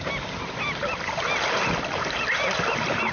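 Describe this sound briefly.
A flock of birds calling: many short rising-and-falling calls overlapping one another over a steady hiss, the whole growing louder as it fades in.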